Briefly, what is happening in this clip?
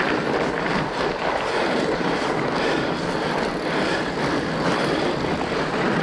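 Fat bike being ridden along a rough trail: a continuous rumble of the wide tires and the rattling bike, with scattered knocks from bumps.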